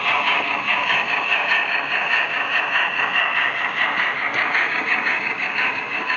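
Model railway train running past, a steam locomotive model hauling coaches: a steady, dense rattle of wheels on the track with fine, rapid ticking.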